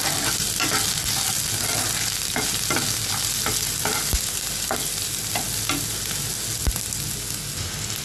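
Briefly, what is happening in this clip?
Chopped vegetables and peanuts sizzling in oil in a non-stick frying pan on low flame, with a spatula stirring and scraping them and tapping irregularly against the pan.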